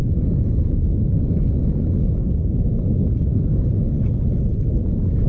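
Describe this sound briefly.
Wind buffeting the microphone on an open boat at sea, a loud steady low rumble.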